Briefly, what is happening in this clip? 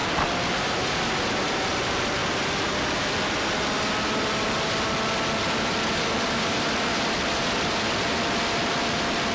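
Go-kart engine running on track.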